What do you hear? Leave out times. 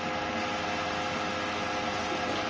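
Steady hiss and electrical hum.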